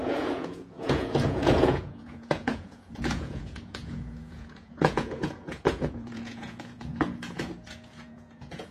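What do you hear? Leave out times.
Handling noise from packets of jewellery being sorted and opened.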